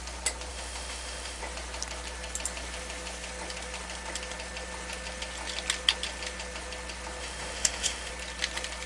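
Computer keyboard keys clicking in irregular short runs as a name is typed, busiest about six seconds in and again near the end, over a steady low hum.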